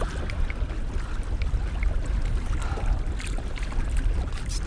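Wind buffeting the microphone as a steady low rumble, over water lapping and splashing against a kayak hull on choppy open water, with a few faint scattered ticks.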